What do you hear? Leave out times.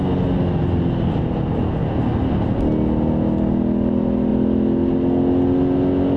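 BMW E39 M5's 4.9-litre V8 heard from inside the cabin while cruising on a motorway, its note rising and falling gently with small changes in speed over steady road noise.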